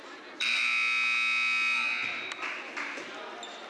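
Gym scoreboard horn sounding once, a loud steady tone lasting about a second and a half, as the game clock runs out at the end of the period.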